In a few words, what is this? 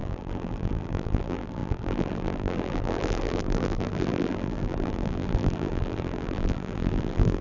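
wind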